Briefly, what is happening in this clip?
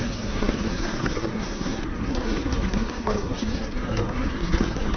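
Mountain bike ridden fast on a wet dirt singletrack: knobby tyres rolling over mud and leaves, with the bike's constant small rattles and clicks over a steady rush of noise.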